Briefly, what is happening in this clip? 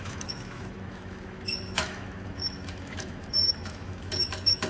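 Metal clanks and clicks from the manual cam-lift end of a Pexto power plate roll as its handle is worked.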